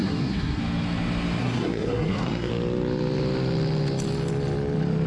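Small racing minibike engine running at speed on track, with a second bike's engine close ahead. The revs drop briefly at the start, then climb slowly through the second half.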